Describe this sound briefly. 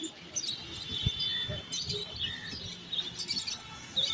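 Small caged birds chirping faintly, a continual run of short, high chirps and twitters from several birds overlapping.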